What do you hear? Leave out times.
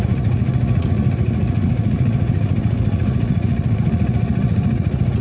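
Motorcycle engine running steadily at an even cruising speed, with road and wind noise.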